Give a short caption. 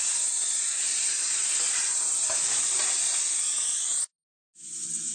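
Potatoes, sausage and cherry tomatoes sizzling hard in a hot wok, a steady loud frying hiss with a few scrapes of a metal spatula.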